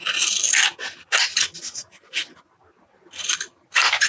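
Scissors cutting through a paper print: one longer cut in the first second, then a quick run of short snips, a pause, and more snips near the end, the last one the loudest.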